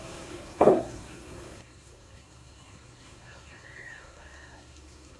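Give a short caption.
Hens clucking.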